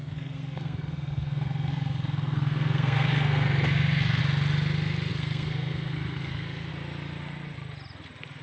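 A motorcycle engine running with a steady hum. It grows louder to a peak about three and a half seconds in, then fades, its pitch dropping slightly near the end.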